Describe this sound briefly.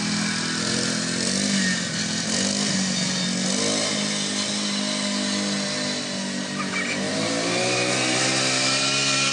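Small petrol engine of a motorised esky (drinks cooler) running as it is ridden.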